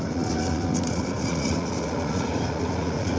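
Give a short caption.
Articulated Stadtbahn light-rail cars passing at close range on curved street track: a steady rolling rumble with thin wheel squeal from the curve.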